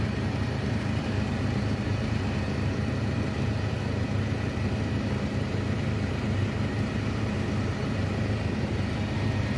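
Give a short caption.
Steady engine drone and rushing air inside an airliner cabin in flight: a constant low hum with a few faint, steady whining tones above it.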